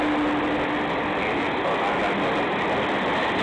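Freight train passing close at speed: flat wagons rolling by with loud, steady wheel-on-rail noise. A steady hum from the just-passed Taurus electric locomotive drops slightly in pitch and fades out about a second in.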